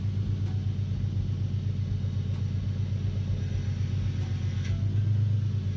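Infiniti Q60's 3.7-litre VQ37VHR V6 running steadily at idle, a low even hum, while the steering is turned full lock each way to bleed air from the newly replaced power steering pump. It gets slightly louder about four and a half seconds in.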